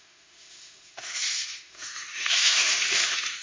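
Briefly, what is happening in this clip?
Maize leaves and stalks rustling and brushing in bursts as tassels are pulled from the plants, with a couple of sharp clicks.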